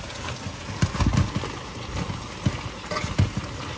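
A cooking utensil knocking and clinking against a pot as a brown-stew gravy is stirred, in irregular sharp knocks, the loudest about one and three seconds in.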